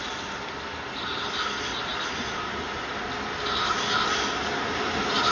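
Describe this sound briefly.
VL11M DC electric locomotive hauling a freight train, approaching along the track.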